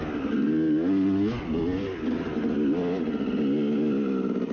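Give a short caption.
Dirt bike engine revving up and down repeatedly while riding.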